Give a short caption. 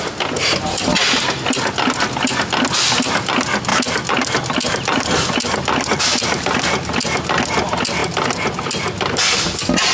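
Antique Olin stationary gas engine running.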